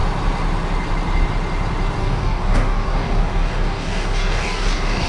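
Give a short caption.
Heavy diesel engines running steadily: a stuck dump truck and a wheel loader working to tow it out of loose sand.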